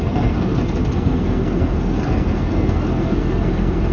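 A truck's diesel engine and road noise heard steadily from inside the cab while driving at speed.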